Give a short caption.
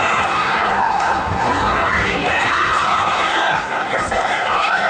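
Crowd of fight spectators shouting and yelling over one another.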